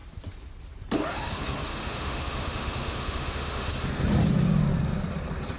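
Electric starter cranking a 24 hp Briggs & Stratton lawn tractor engine for about four and a half seconds, starting about half a second in and briefly louder near the end, without it catching: the carburetor has just been refitted and its fuel bowl is still empty.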